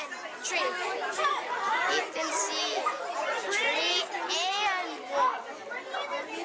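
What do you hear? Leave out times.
Children's chatter: several young voices talking over one another with no pause.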